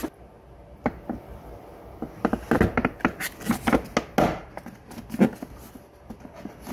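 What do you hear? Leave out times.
Hard plastic clicking, knocking and snapping as a battery terminal cover and the plastic covers around the car battery are handled and fitted. The clicks come irregularly, in several short flurries.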